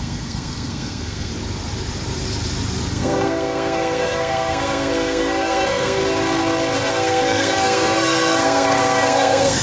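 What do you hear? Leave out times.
Diesel freight locomotive approaching a grade crossing, its engine droning.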